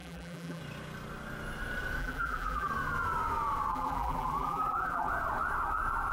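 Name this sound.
siren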